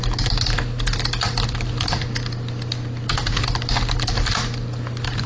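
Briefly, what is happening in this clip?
Typing on a computer keyboard: quick runs of key clicks in bursts, broken by short pauses, over a steady low hum.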